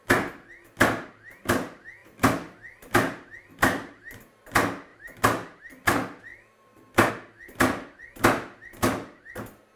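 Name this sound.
framing nailer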